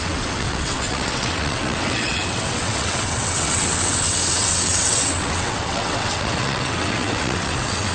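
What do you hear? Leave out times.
Double-stack intermodal well cars rolling past on the rails: a steady loud rumble of wheels and cars.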